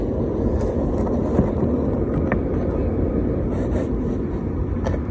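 Steady low outdoor background rumble, with two short clicks about one and a half and two and a half seconds in.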